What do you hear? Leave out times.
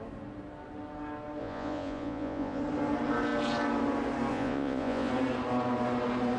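Tiny electric motors and gears of Kyosho dNaNo 1/32 RC touring cars whining as the cars race round the track.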